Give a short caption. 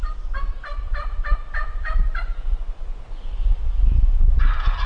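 Wild turkey calling.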